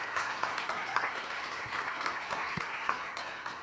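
Light applause from a small audience, with individual hand claps standing out, dying away near the end.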